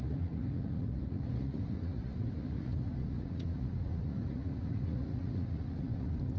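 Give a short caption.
Steady low rumble of road and engine noise heard inside the cabin of a car travelling at highway speed.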